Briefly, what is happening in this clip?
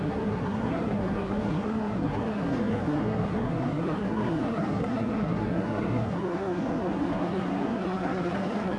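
Propane burner flames giving a loud, steady rushing noise.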